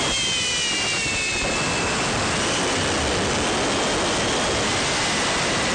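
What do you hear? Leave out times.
FPV quadcopter's brushless motors and propellers whining in flight, heard through the onboard camera's microphone under heavy wind noise.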